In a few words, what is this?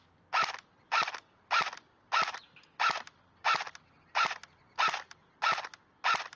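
airsoft gun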